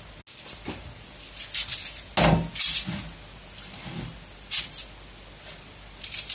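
A metal baking tray knocked down on a kitchen counter about two seconds in, the loudest sound, with lighter taps and paper rustles around it as shaped dough rolls are set onto the paper-lined tray.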